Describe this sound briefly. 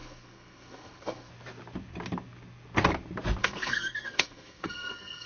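A wooden interior door is handled.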